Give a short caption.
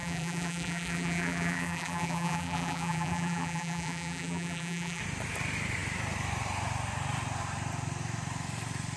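A motor vehicle, likely a motorbike or car, passing by out of sight.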